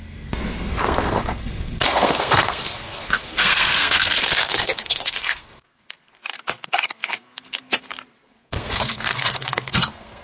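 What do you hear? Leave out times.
A car tyre rolling slowly over objects on pavement and crushing them: crunching, cracking and popping sounds in several short bursts. Abrupt cuts separate them, a few with a brief moment of silence.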